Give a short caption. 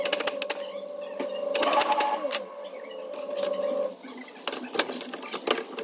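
Sped-up workshop audio of a rear axle bearing being cut off and knocked loose.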